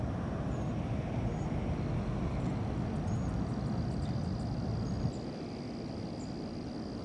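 Outdoor ambience: a low rumble that drops off abruptly about five seconds in, with a steady high insect trill starting about halfway through and a few short, high bird chirps.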